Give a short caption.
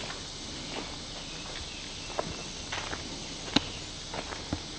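Footsteps of someone walking on a dirt forest trail.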